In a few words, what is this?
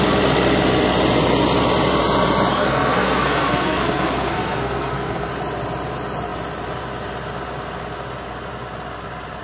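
tractor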